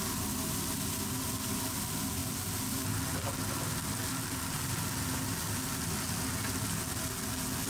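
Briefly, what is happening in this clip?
Burger patties sizzling on a hot flat-top griddle, over a steady low hum.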